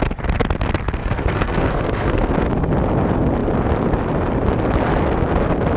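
Wind buffeting the microphone while moving at riding speed: a loud, steady rushing noise, with a few sharp knocks in the first second.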